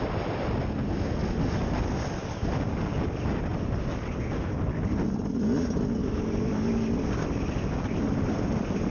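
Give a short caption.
Sherco SE-R 300 two-stroke enduro motorcycle engine running while being ridden, its pitch rising and falling several times with the throttle.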